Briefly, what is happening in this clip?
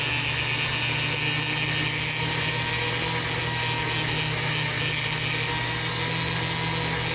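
Jeweler's rotary handpiece spinning a fine abrasive sanding wheel against a gold ring.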